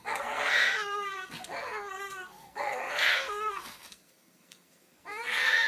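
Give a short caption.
Young infant crying: four long wails with pitch that drops and wavers.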